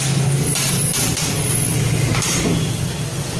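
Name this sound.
spatula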